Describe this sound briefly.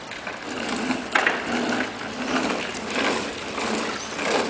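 Hard plastic wheels of a child's ride-on toy rolling and rattling on a concrete slab.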